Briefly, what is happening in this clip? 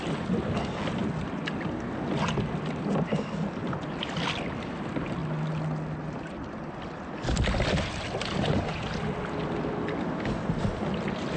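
Wind on the microphone and water moving around a fishing kayak's hull, with a few sharp knocks of gear against the boat.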